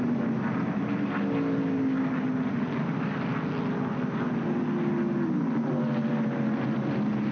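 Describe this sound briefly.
NASCAR Winston Cup stock cars' V8 engines droning as the field runs past on the track.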